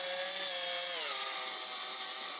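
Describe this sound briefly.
Power screwdriver driving screws into the back cover of a Dominator ADS garage door opener.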